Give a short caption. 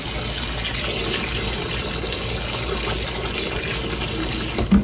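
Water running steadily from a kitchen faucet into a cooking pot.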